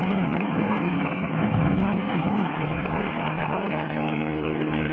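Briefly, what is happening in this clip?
Engine of a homemade single-seat helicopter running steadily as it lifts off and hovers just above the ground.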